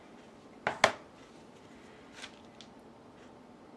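Plastic lid being pulled off a container and set down: two sharp clicks close together about a second in, then a couple of fainter taps.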